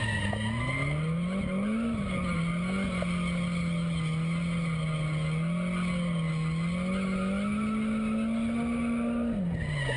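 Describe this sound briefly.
A Nissan drift car's engine revving up and down over and over, with tyres squealing and skidding as it drifts.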